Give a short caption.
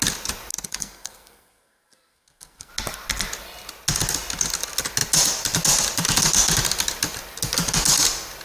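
Typing on a computer keyboard.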